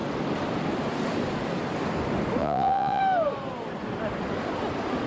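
Rushing white water of a river rapid churning around an inflatable raft, with wind buffeting the microphone. A single rising-and-falling shout rings out about two and a half seconds in.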